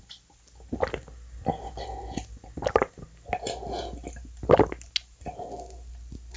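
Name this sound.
drinking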